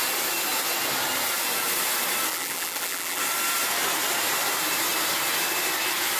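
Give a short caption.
Miele S8330 2200 W cylinder vacuum cleaner running with the STB-205 turbo brush pushed back and forth over carpet: a steady suction rush with a faint whine that wavers in pitch with the strokes.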